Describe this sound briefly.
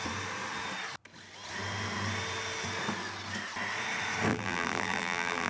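Cordless drill running under load in three long bursts.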